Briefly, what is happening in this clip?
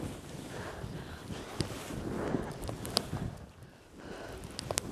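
Skis turning through deep powder snow.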